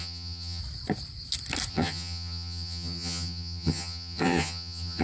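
Cleaver chopping through pandan leaves and garlic onto a wooden cutting board: irregular sharp knocks, about eight of them, the loudest about four seconds in. Insects keep up a steady high chirring behind.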